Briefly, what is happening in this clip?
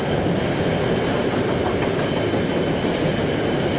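Freight train's container wagons passing close at speed: a steady rumble with the clickety-clack of wheels over the rail joints, and a thin high whine above it.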